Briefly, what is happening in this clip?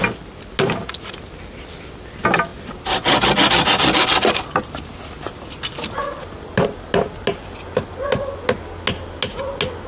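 Knife cutting and whittling wooden sticks: a string of sharp, irregular wooden knocks and cuts as the blade bites into the wood.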